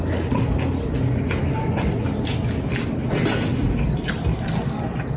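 Close-up mukbang eating sounds: wet chewing and lip-smacking, with fingers squishing rice and curry, as two people eat by hand. Many short wet clicks come irregularly, several a second.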